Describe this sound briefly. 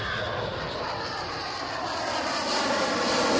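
Jet noise from a Lockheed Martin F-22 Raptor's twin Pratt & Whitney F119 turbofans on a slow pass.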